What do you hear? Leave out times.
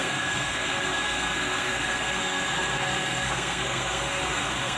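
Steady background hum and hiss that holds at an even level with no distinct events, under a faint, thin, high steady tone.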